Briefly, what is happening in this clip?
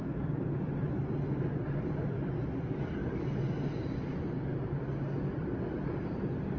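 New York City subway train running at speed, heard from inside the car: a steady low rumble and hum of wheels on rail, with a few scattered clicks over the rail joints.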